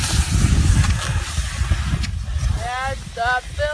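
Low rumbling noise, then about three seconds in three short, high-pitched, wavering vocal cries.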